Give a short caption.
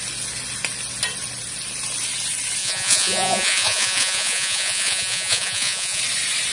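Pork chops frying in hot oil in a cast-iron skillet.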